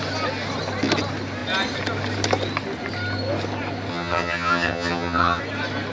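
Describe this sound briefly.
Scattered, unintelligible shouts and calls from players and onlookers at a football ground, over a steady low hum.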